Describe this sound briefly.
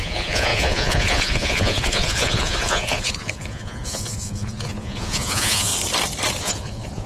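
Handling noise from a spinning rod and reel being worked: scattered clicks, knocks and rustles.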